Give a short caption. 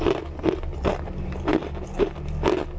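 A person biting and chewing through a block of frozen, crushed pink ice: a dense, continuous run of crisp crunches.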